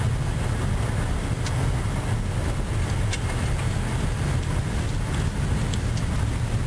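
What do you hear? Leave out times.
Steady low rumble inside the cabin of a Honda CR-V driving along an unpaved dirt road: engine and tyre noise, with a few faint ticks.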